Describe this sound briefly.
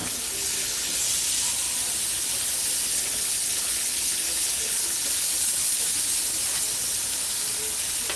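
Marinated chicken and skewered meat sizzling on a hot barbecue grill, a steady hiss.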